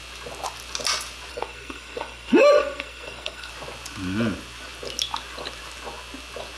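People eating seafood: chewing and mouth sounds with small clicks and rustles from handling food. About two and a half seconds in comes a loud rising vocal exclamation, and a little after four seconds a short hummed 'mm'.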